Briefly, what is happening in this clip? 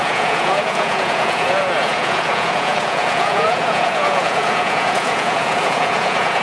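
A motor running steadily, with people talking faintly in the background.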